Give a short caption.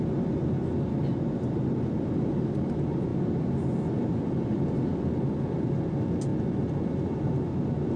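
Steady cabin noise of a Boeing 737-800 in flight, heard from a seat over the wing: the CFM56 engines and rushing air make a loud, even rumble with most of its weight low and no change in level.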